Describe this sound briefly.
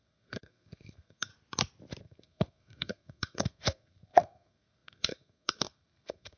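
Fingernails tapping on a glass jar with a metal lid.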